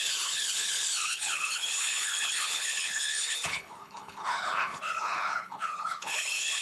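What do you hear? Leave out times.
Small 4.5-inch circular saw cutting through 7/16 OSB floor decking with a steady high whine.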